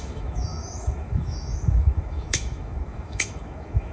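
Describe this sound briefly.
Pruning shears snipping succulent stems.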